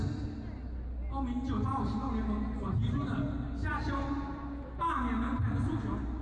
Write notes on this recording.
Shouting slogans, Binaural recordings, Sony PCM D50 + Soundman OKM II